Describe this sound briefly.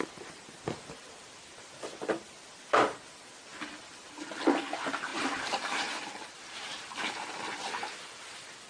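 Cloth wiping down a plastic rack, with soft rubbing and swishing and scattered clicks and knocks as it is handled.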